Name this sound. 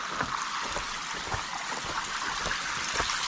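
stream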